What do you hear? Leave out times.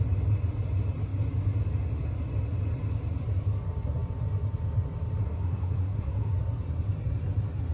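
Trane gas furnace running with its burners freshly lit: a steady, loud low rumble.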